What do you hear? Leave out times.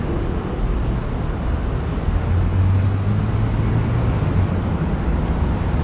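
City street traffic: cars and engines running by in a steady rumble.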